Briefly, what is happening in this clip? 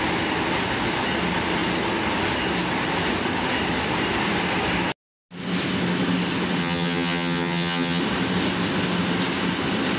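Corn mill running steadily while grinding corn: a loud, even hum over a constant rushing noise.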